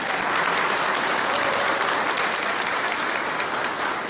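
A large seated crowd applauding loudly and steadily.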